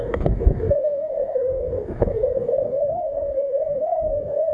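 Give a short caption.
Off-road 4x4's engine running under load over rough, snowy ground, its pitch wavering up and down with the throttle, under heavy wind buffeting on the microphone.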